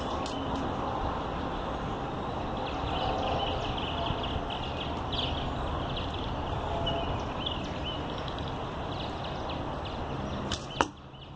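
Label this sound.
bow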